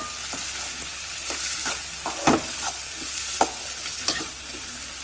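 Sliced shallots and tomatoes sizzling in hot oil in an aluminium pan while a metal spatula stirs them, scraping and knocking against the pan at irregular moments. The knocks are sharpest a little past halfway.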